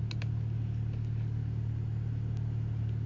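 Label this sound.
pop-it fidget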